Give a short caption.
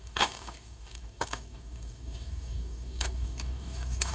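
Dry sticks knocking and clattering as firewood is gathered and laid on a pile, with a few sharp clacks.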